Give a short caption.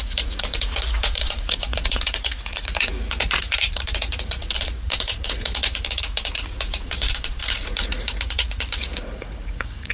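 Fingernails tapping and picking at a plastic blister pack on a cardboard backing card, the plastic crinkling and crackling as it is pried open.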